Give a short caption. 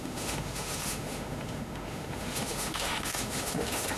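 Ferrets moving about on a fabric blanket among plastic ball-pit balls: rustling, with light clicks and knocks of the plastic balls.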